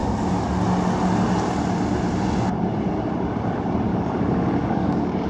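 Engines of a pack of hobby stock race cars running at racing speed, a steady loud mix of engine noise.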